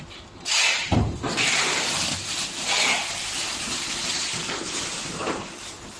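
Clear plastic wrapping rustling and crinkling as it is pulled off a machine, with a dull thump about a second in.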